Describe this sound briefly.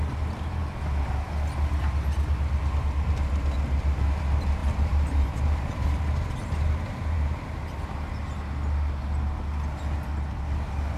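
Diesel engine of heavy earth-moving machinery running steadily, its sound concentrated low.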